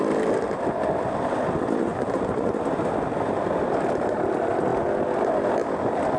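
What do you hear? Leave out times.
Dirt bike engine heard from the rider's seat, its revs rising and falling with the throttle.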